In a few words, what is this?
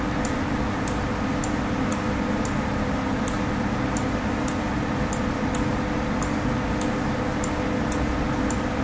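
ticking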